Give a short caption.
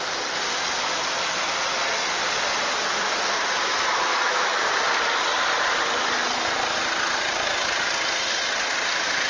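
Four-bladed air ambulance helicopter approaching overhead and coming in to land.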